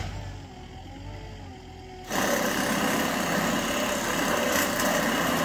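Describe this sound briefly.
A cordless drill-driven metal shear cutting a corrugated steel roofing panel.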